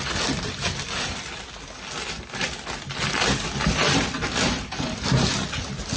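Clear plastic packaging crinkling off and on as it is pulled off a metal tray.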